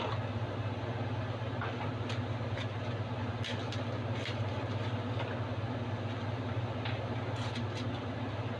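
A few small sharp clicks and rustles from a plastic SIM card pack being handled, the loudest two about three and a half and four and a half seconds in, over a steady low hum.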